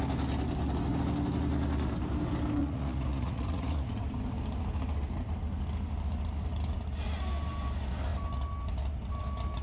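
Heavy engines rumbling at a truck pull, with a higher engine note for the first few seconds that falls away about three seconds in. From about seven and a half seconds in, a backup alarm beeps steadily, a little faster than once a second.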